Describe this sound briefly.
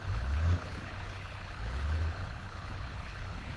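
Land Rover Discovery TD5's five-cylinder turbodiesel held at high revs as it churns through deep snow.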